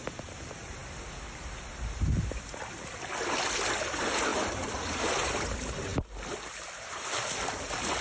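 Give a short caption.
Torrential rain pouring onto a flooded street: a steady hiss of drops splashing into running water that swells and eases in surges.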